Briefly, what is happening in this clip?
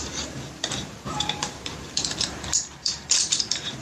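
Irregular plastic clicks and taps from a plastic handheld smartphone cage rig being handled, as a phone is pressed into its adjustable phone holder.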